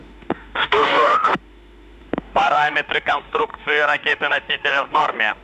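A voice speaking in short phrases over a narrow-band radio link, with a low steady hum beneath.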